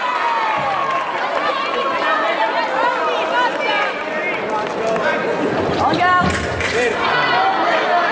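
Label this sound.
voices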